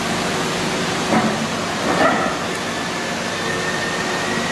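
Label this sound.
excavator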